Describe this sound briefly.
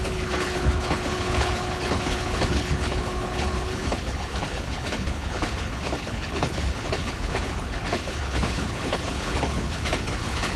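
Passenger train running at speed, heard from inside a coach: steady wheel rumble and clickety-clack on the rails.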